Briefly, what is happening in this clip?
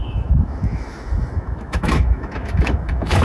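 A front door being unlatched and opened from inside: several short clicks and knocks of the latch and door.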